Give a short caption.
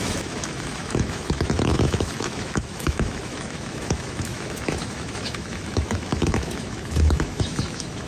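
Steady rain.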